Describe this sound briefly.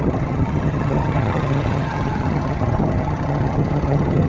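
Motor-vehicle engine running and road and wind noise while riding along a road.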